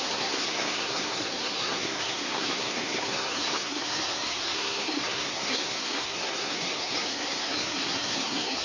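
Shallow stream water running steadily, with splashing from several people wading through it, and one short sharp knock near the end.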